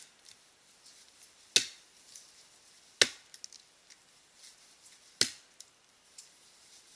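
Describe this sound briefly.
Axe chopping into a standing tree trunk at the felling cut.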